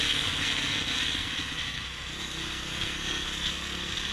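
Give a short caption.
Off-road trail motorcycle engine running under load. Its pitch climbs steadily and drops back sharply several times as the rider shifts gears.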